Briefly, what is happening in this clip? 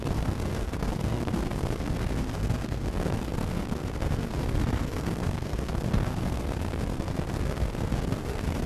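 Loud, steady rushing noise like static or wind on a microphone.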